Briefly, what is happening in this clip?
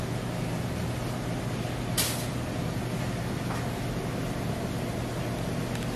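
Restaurant ambience: a steady low hum.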